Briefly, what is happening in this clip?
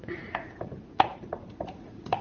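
Kitchen utensils tapping and scraping against mixing bowls as melted chocolate is scraped from one bowl into another: irregular clinks and knocks.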